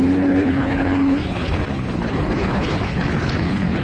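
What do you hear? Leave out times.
Yamaha YZ250F four-stroke single-cylinder motocross bike engine heard from the rider's helmet camera, revving up and down again and again as it is ridden hard around the track. Wind and dirt noise run under it.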